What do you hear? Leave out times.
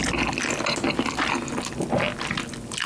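Close-miked slurping and chewing of sauce-coated Carbo Buldak stir-fried instant noodles: wet mouth smacks and small clicks throughout.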